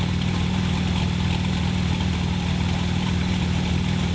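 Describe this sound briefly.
Two cars idling at a drag-strip start line, a Chevrolet Corvette C7 Stingray's V8 and a Porsche 911, with a steady low engine note.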